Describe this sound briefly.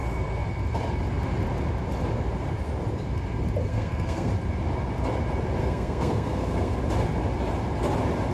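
Hankyu 1300 series electric train running steadily.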